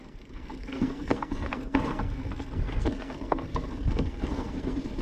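Orbea Occam full-suspension mountain bike rolling slowly down a rocky trail: tyres crunching over loose stones, with many sharp clicks and rattles from the bike at each bump over a steady low rumble.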